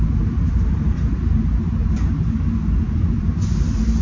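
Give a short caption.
Paint booth ventilation running with a steady low rumble, over the hiss of a SATA Jet 5000 RP spray gun spraying paint.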